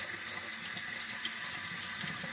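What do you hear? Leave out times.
Kitchen faucet running a gentle stream into a stainless steel sink, splashing over hands and seedling roots as peat moss is rinsed off.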